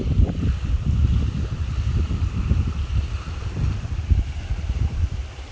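Wind buffeting the microphone in uneven low gusts, over a faint steady hiss of wind-driven waves on the reservoir shore.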